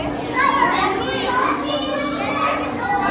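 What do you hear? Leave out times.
Children's high-pitched voices calling out over the steady chatter of a crowd.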